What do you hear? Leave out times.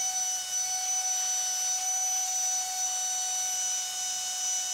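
Ryobi 18V ONE+ battery-powered air compressor running steadily with a high, even whine while it inflates an inflatable stand-up paddleboard.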